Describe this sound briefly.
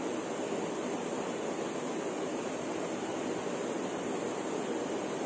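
Small waterfall plunging into a rock pool: a steady rush and splash of falling water, with an unbroken high cicada drone over it.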